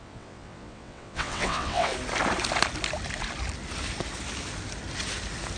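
Water splashing and churning as a hooked peacock bass thrashes at the surface, starting suddenly about a second in, loudest for the next second or so, then going on more lightly.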